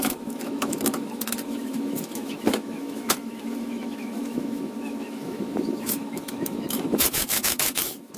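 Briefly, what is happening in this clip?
A socket on the driveshaft flange bolts at the Dana 44 front axle's pinion being turned to unbolt the driveshaft.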